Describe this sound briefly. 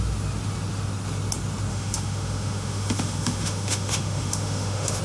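Irregular clicking of a computer keyboard and mouse being operated, over a steady low hum.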